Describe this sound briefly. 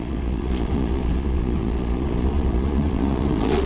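Heavy diesel truck engine, a Hino 500, running at low revs as the truck creeps through a deeply rutted mud road. The engine sound swells and eases as the throttle is worked, with a few short sharp noises in between.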